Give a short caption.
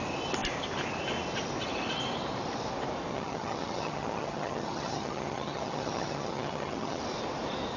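Steady background noise with faint, scattered bird chirps.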